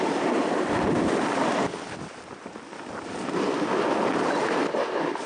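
Snowboard sliding through deep powder snow: a rushing hiss mixed with wind buffeting the microphone. It dips about one and a half seconds in, then builds again.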